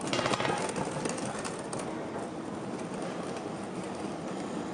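Suitcase wheels rattling over a station platform's rough tarmac, over the steady running noise of a train standing at the platform. A short, loud burst of noise comes about half a second in.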